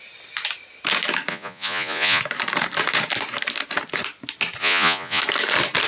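Scissors snipping through plastic packaging, the plastic crinkling and crackling in a quick, irregular run of clicks that starts about half a second in.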